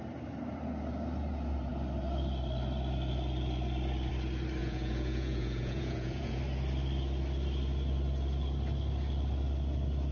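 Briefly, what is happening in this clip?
Heavy diesel trucks running close by on the road, their engines passing one after another.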